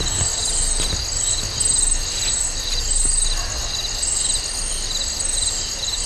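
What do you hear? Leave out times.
Crickets chirping in steady, evenly repeating pulses, several overlapping, over a faint low rumble.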